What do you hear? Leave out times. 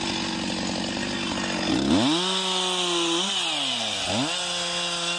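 Stihl chainsaw cutting up a felled tree's trunk and branches, revving up into each cut and dropping back to idle again and again.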